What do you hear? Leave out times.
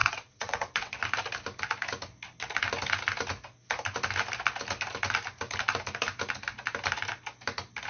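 Continuous typing on an Apple Extended Keyboard II with salmon Alps SKCM switches and Apple Alps keycaps: a dense run of key clacks.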